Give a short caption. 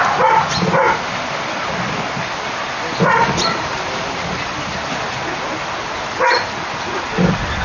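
A dog barking in single short barks, spaced irregularly.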